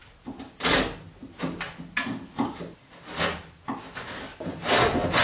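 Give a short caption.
Hand tool scraping and rasping along the plywood panel edges and keel of a wooden sailboat hull, trimming them flush with the stem. A few separate strokes come first.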